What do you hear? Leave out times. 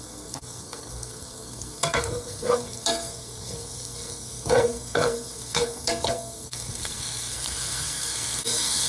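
Shrimp sizzling in an electric skillet, with tongs and a wooden spatula clicking and scraping against the pan as they are turned and stirred.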